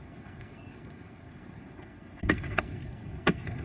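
A long stick jabbing into hard, dry ground as a man digs, giving a few sharp strikes in the second half, two close together then another about a second later, after faint outdoor background.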